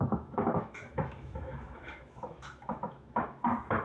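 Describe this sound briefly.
Fingers working the ring-pull lid of a metal can of mackerel in brine.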